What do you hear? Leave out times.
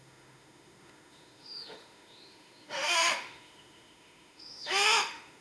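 Harris's hawks calling at the nest while the chicks are fed.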